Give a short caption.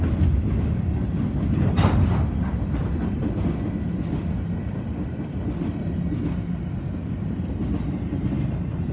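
Freight train cars rolling past.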